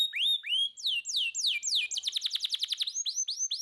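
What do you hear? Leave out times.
Domestic canary singing: two long songs made of fast trills and series of repeated high, down-slurred notes.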